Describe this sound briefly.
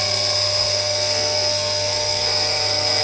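CNC milling machine cutting an aluminium billet under flood coolant: a steady high-pitched spindle tone over a low hum.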